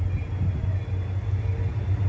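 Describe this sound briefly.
NJ Transit commuter train's air horn sounding for the crossing.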